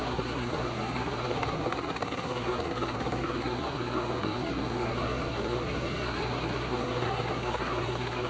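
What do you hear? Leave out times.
Helicopter in flight, heard from on board: a steady, unchanging drone of rotor and engine with a constant low hum.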